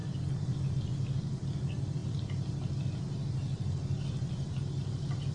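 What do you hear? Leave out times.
Egg biscuit pitha deep-frying slowly in a pan of hot oil on medium-low heat, the oil bubbling with small scattered pops and crackles over a steady low hum.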